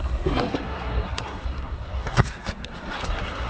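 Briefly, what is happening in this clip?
Small waves lapping on a shingle shore with wind rumbling on the microphone, and a few sharp clicks scattered through.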